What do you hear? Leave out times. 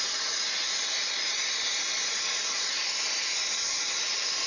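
Air-acetylene brazing torch flame hissing steadily while it heats a copper refrigerant line joint at an AC condenser's service valve.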